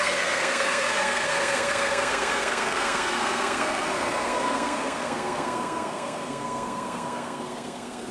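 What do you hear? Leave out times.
A 2010 Dodge Challenger SRT8 winding down on a chassis dyno, heard from inside the cabin: a loud drivetrain and roller noise whose whine falls slowly in pitch as it coasts down after a full-throttle pull.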